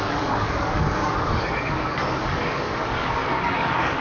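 Steady outdoor rumble and hiss, a continuous low drone with no distinct events.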